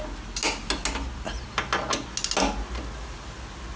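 Ratchet and socket working a motorcycle front brake caliper mounting bolt: a few sharp metallic clicks and clinks, then a quick run of clicks about two and a half seconds in.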